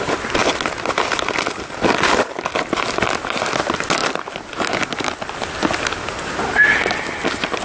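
Foil-lined Mountain House freeze-dried meal pouch crinkling and tearing as it is ripped open across the top and pulled apart by hand, a run of irregular crackles with a louder one about two seconds in.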